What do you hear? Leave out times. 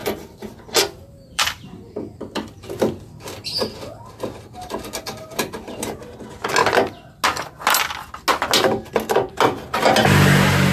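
Screwdriver clicking and scraping on screws and plastic lamp trim as the lamps and surrounds are unscrewed, with many short irregular clicks and taps over a low steady hum.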